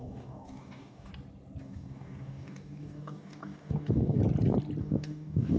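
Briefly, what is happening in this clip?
Mercury 200 hp EFI outboard on a Champion bass boat running at speed across the lake, a steady distant engine drone.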